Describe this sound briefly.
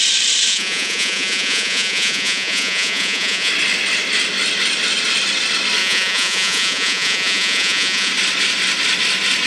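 N-scale model train rolling along the track: a steady fine rattle of small wheels and couplings clicking over the rails.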